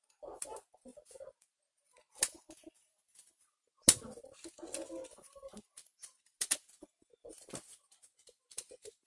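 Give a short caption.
Sharp plastic clicks and light rattling from a loose plastic wall socket and its faceplate being handled and taken apart.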